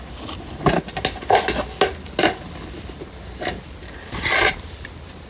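Handling noises from the magnifying lamp's parts being fitted together: several light clicks and knocks in the first half, then a brief scrape about four and a half seconds in.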